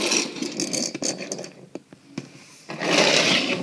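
Die-cast toy cars being moved across a wooden floor: a rolling, rattling noise for the first second and a half, and again briefly about three seconds in.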